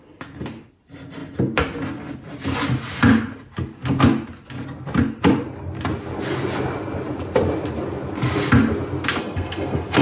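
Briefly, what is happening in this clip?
Plastic front door of a food dehydrator being handled and fitted over its trays: a string of sharp clicks and knocks.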